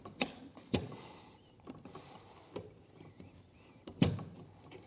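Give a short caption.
Snap-ring pliers working the snap ring off a G80 locking differential's clutch pack: a few sharp clicks with small ticks between, spread out and irregular.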